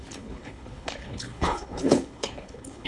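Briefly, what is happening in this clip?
Slurping and chewing of wide flat noodles in a thick sauce.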